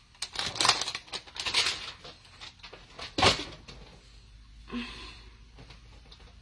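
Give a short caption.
Plastic bag crinkling and rustling in short crackles as vegetables are shaken out of it.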